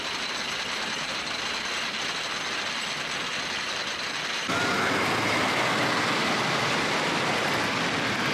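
Wooden roller coaster train running along its timber track, a steady noise that gets louder about four and a half seconds in.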